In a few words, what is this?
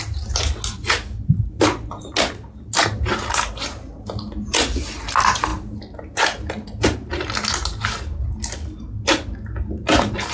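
slime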